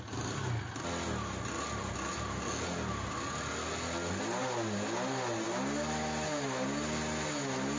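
Bajaj Discover 100 cc single-cylinder four-stroke motorcycle engine running. It is steady at first, then about halfway through it is revved up and back down about once a second, four or so times. The engine is smoking white from burning oil, which the mechanic puts down to a seized piston that is also making noise.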